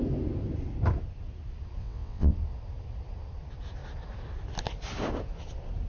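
Knocks from handling a wardrobe's pull-out drawers: a light knock about a second in, one heavy thump about two and a half seconds in, and a brief rustle with clicks about five seconds in.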